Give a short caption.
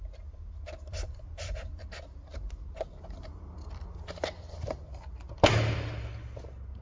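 Oil filter housing cap and paper filter element being handled: small clicks, taps and scrapes.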